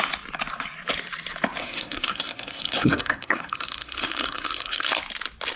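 Plastic bag crinkling and crackling as an amplifier's small bass remote knob is unwrapped by hand, with irregular sharp crackles throughout.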